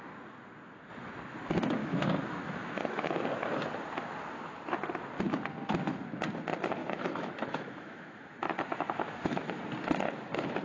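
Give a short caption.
Fireworks display: aerial shells bursting in quick succession, with sharp bangs and dense crackling.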